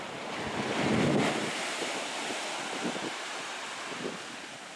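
Small waves breaking and washing up a sandy beach, loudest about a second in, with gusts of wind on the microphone.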